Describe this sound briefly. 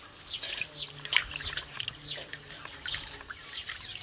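Hands washing garlic cloves and leaves in water in a stainless steel basin: many small, irregular splashes and drips.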